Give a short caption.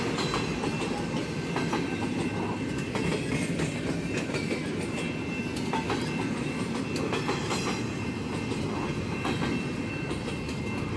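CSX double-stack intermodal freight train rolling past: a steady, loud rumble of steel wheels on rail, with repeated clickety-clack as the wheel sets go over the rail joints.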